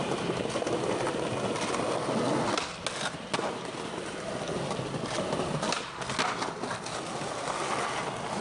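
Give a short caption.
Skateboard wheels rolling over concrete with a continuous rough rumble, broken several times by sharp clacks of the board popping and landing.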